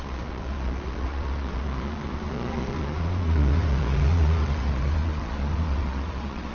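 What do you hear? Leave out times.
Street traffic with a motor vehicle's engine running close by.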